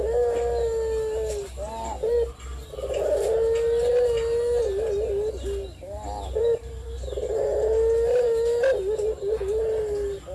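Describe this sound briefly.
Collared dove (derkuku / puter) giving long drawn-out coos.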